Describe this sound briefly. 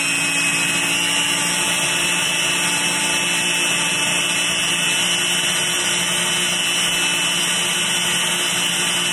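Personal single-serve blender, its cup pressed down on the motor base, running steadily as it purées a thick avocado dressing.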